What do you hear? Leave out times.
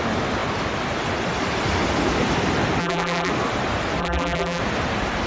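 Small surf breaking and washing up a sandy beach: a steady rushing noise that barely rises or falls, with wind buffeting the microphone underneath.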